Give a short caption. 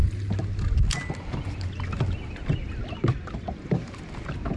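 Knocks and clicks of fishing gear being handled aboard a kayak, with low thumps on the hull.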